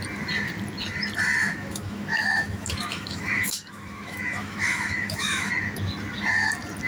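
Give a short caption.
Close-up eating sounds: wet chewing and lip smacks, with the squish of fingers kneading rice on a steel plate.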